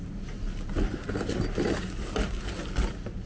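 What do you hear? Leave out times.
Rustling and crinkling of a foil-lined insulated lunch bag as gel ice packs and a plastic lunch box are pushed down inside, with a few light clicks and knocks of plastic.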